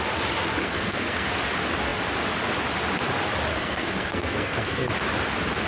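Steady hiss of rain falling, with a few small sharp clicks about three to five seconds in.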